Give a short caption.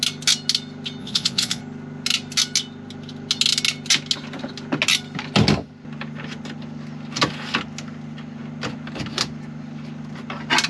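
Clicks, clinks and rattles of electrical wiring work: cables, connectors and small metal parts being handled and set down, irregular and sharp. Underneath, a generator runs with a steady low hum.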